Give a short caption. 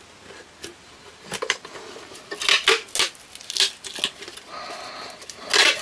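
Sharp clicks and knocks of a plastic drain pipe and wooden end piece being handled.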